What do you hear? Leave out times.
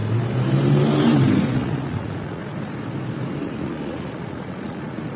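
Motor vehicles passing on a road, engines running steadily.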